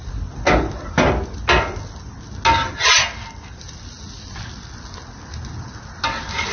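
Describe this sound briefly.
Hash browns and eggs sizzling on a Blackstone flat-top griddle.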